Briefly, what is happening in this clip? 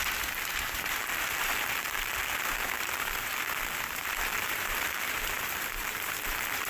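Heavy rain falling steadily, a dense, even hiss on the wet street and roofs.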